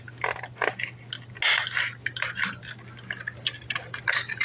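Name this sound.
toy train parts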